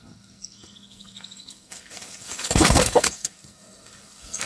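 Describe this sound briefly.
Birds chirping in many short, falling chirps.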